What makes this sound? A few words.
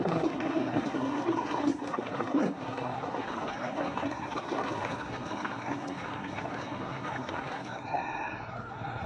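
paint pouring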